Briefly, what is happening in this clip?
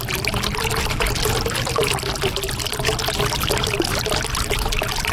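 Running water trickling and pouring in a continuous, steady splashing flow.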